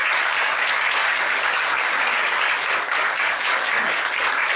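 An audience applauding, many hands clapping at a steady level.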